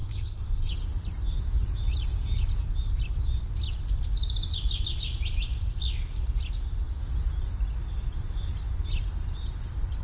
Friedhof Columbiadamm, Berlin, Deutschland - cemetery, spring ambience
Friedhof Columbiadamm (ehem. Garnisonsfriedhof), cemetery, weekend morning in early spring ambience
(SD702, DPA4060)